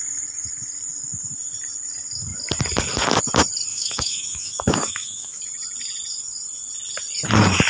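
Steady high-pitched chorus of insects. A quick cluster of sharp knocks about two and a half seconds in is the loudest sound, with a couple more single knocks after it and a duller thump near the end.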